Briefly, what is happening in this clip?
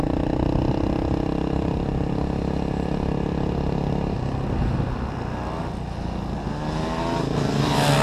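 Engine of a vehicle lapping a race circuit, heard from onboard: running steadily under power.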